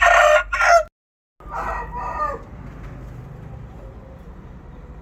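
A Bangkok game rooster (ayam Bangkok) crows loudly for about a second and a half. After a short break in the sound, a shorter call follows that falls in pitch at its end.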